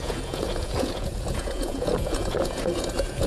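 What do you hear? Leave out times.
Mountain bike rattling and knocking as it rolls over a bumpy dirt and grass trail.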